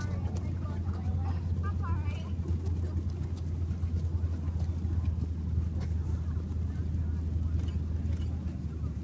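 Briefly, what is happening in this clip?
Hoofbeats of a ridden horse on sand arena footing, with faint voices in the background.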